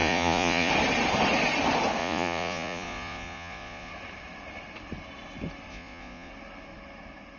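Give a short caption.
Passenger coaches of the 12380 Sealdah Jallianwala Bagh Express passing close at speed: a loud, steady rush of wheels on rails with clatter.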